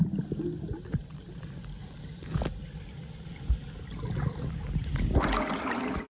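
Swimming-pool water heard through a camera microphone plunged underwater: a splash as it goes in, then muffled low sloshing and bubbling with a few knocks. Near the end the camera breaks the surface and clear splashing comes through, then the sound cuts off abruptly just before the end.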